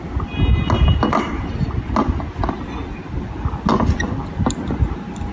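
Chrome-plated metal cabinet panel door lock being worked by hand, giving a handful of sharp metallic clicks and clacks as its latch moves. The loudest comes about a second in.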